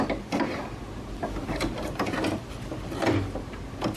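Tri-color ink cartridge being pushed into the carriage of an HP Envy Inspire 7955e printer: a few plastic knocks and taps, then a sharp, loud click near the end as the cartridge snaps into place.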